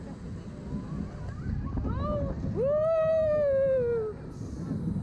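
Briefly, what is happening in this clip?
Spinning roller coaster car rumbling along its steel track.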